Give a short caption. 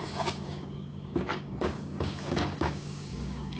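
Cardboard toy box handled and turned in the hands: a string of knocks, taps and rustles.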